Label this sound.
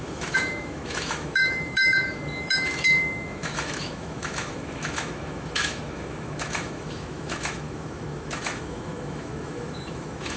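hair scissors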